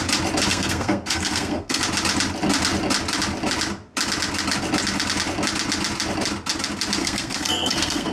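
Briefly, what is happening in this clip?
A 1960 Olympia SG-1 standard manual typewriter typed on quickly: a steady rapid clatter of keys and typebars striking the platen, with a few brief pauses.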